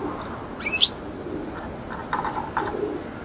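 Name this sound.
goldfinch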